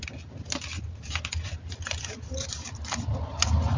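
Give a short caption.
Origami paper being folded and creased by hand.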